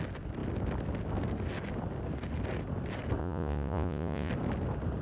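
Strong wind buffeting the microphone as a steady low rumble, over storm-driven surf washing in foam across sand and rocks.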